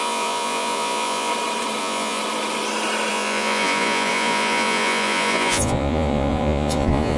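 Amana gas furnace running at start-up: the draft inducer (vent) motor runs with a steady hum and whine that doesn't sound too good, with the gas burners lit. A sharp click comes about five and a half seconds in and another a second later.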